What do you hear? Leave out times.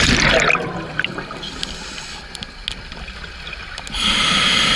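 Scuba diver breathing through a regulator underwater.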